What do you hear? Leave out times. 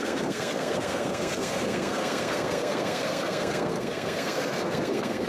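Dog sled runners sliding over packed snow behind a team of huskies: a steady rumbling scrape with the sled rattling, broken by a few brief sharper hisses.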